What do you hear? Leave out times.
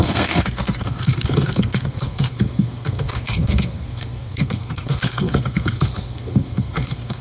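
Fingers typing on a computer keyboard: a quick, irregular run of key clicks.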